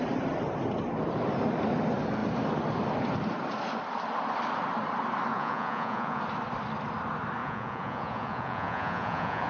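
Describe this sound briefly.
Airbus A330 freighter on final approach, the steady rush and rumble of its twin jet engines growing louder as it comes in toward the runway.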